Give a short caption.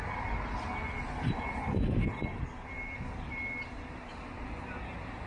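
Steady street traffic noise with a vehicle's reversing alarm beeping faintly at an even pace.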